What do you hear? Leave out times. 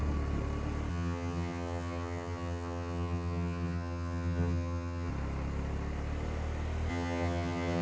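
Engine of a moving vehicle running steadily under way, a low hum whose pitch shifts slightly up and down as it travels.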